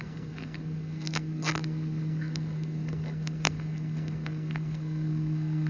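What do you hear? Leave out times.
Short scratchy rasps of tape being torn and peeled off an RC outrigger boat's hatch as the hull is handled: about half a dozen separate rips and clicks.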